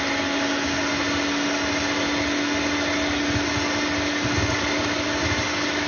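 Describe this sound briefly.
Electric hand mixer running at a steady speed, its twin beaters whipping cream in a steel bowl: a steady motor whine over a constant whirring.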